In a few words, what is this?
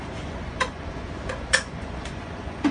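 pot lid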